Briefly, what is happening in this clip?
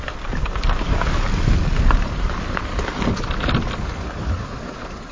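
Electric mountain bike rolling over a dirt forest trail: a steady rumble of tyres and wind with scattered rattles and clicks.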